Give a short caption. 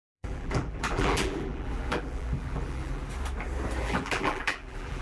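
Knocks and clunks of a plastic wet-and-dry vacuum canister being handled and moved out of the back of a van, several sharp knocks over a low rumble.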